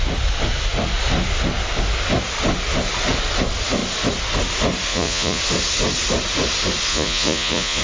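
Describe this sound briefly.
LMS Fowler 3F 'Jinty' 0-6-0T steam locomotive pulling away with a passenger train under load.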